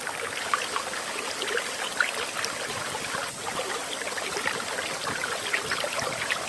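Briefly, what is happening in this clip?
Water streaming and splashing over a small waterfall: a steady, dense babbling rush.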